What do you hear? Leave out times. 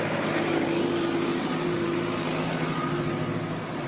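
Zetor Forterra 130 HSX tractor's diesel engine running steadily while pulling a reversible plough through the soil, its note dipping slightly a few times.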